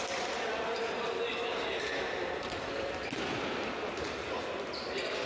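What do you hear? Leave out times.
Futsal match in an echoing sports hall: the ball thuds off feet and floor against a constant murmur of voices.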